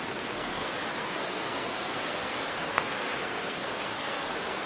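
Steady rush of a mountain waterfall cascading down a rock cliff, with one brief click about two and a half seconds in.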